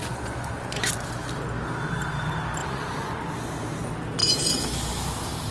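Steady low drone of a metal-melting furnace running, with a few light metallic clinks of tongs against a steel ingot mold.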